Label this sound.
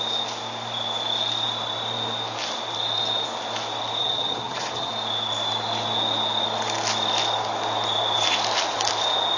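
footsteps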